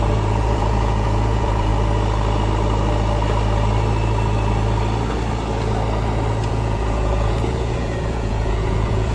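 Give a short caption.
Diesel engines of a JCB 3DX backhoe loader and a Massey Ferguson tractor running at a steady idle.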